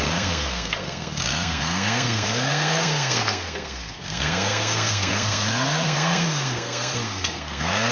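Rock crawler buggy's engine revved up and down in repeated throttle blips, roughly one a second, as it crawls over boulders, with a short lull about halfway through.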